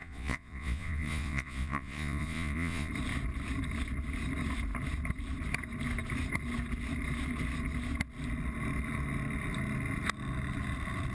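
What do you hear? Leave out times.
Steady rumble and rattle of a Liteville 301 full-suspension mountain bike rolling over a rough dirt trail, picked up by a camera mounted on the bike, with many small knocks from the bumps and wind noise on the microphone.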